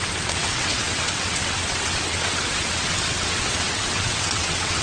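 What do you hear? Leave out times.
Steady rain, a dense hiss with scattered drop taps, over a low rumble.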